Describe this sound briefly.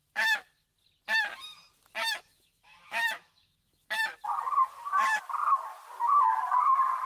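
Animal calls.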